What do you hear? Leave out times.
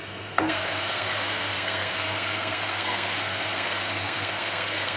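Onion-tomato masala sizzling in a kadai after a splash of water is stirred in.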